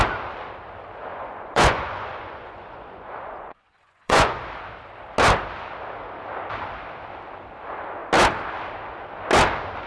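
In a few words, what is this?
machine gun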